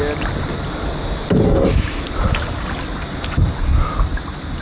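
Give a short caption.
Kayak being paddled through shallow water: small paddle splashes and knocks.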